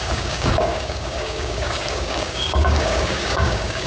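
Wooden spatula stirring and scraping beef stew in a non-stick wok while the oil sizzles underneath: the bhunai stage, the masala and meat being fried down in oil. The spatula knocks against the pan about a second in and three times near the end.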